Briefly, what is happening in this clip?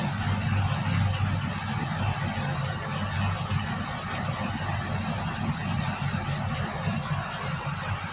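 A steady, high-pitched drone of insects with a low, steady rumble underneath.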